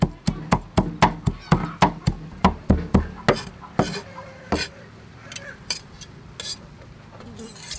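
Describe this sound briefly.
Cleaver chopping fast on a thick wooden chopping board, mincing shallot and lemongrass.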